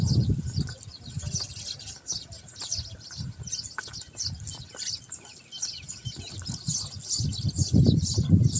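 Outdoor rural ambience: many small birds chirping over a steady high insect drone, with a low rumble of wind or handling on the microphone at the start and again near the end.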